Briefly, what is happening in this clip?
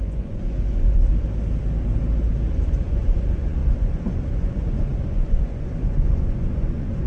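Car driving on a wet road, heard from inside the cabin: a steady low rumble of engine and road noise, with tyre noise over it.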